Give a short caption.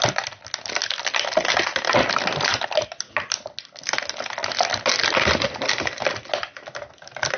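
Clear plastic packaging film crinkling and rustling as it is handled, with many small crackles.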